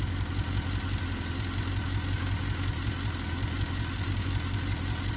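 Suzuki GSX-R1000 K1's inline-four engine idling steadily in neutral.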